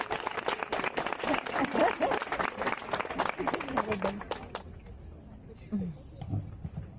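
Audience clapping, with voices calling out over it, stopping abruptly about four and a half seconds in; a few quieter voices follow.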